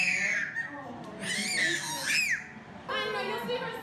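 A toddler crying out in high wailing squeals: two bouts in the first couple of seconds, the second ending in a falling cry.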